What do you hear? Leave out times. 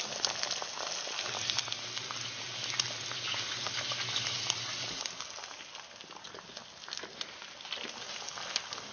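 Egg sizzling steadily in a mini cast iron skillet.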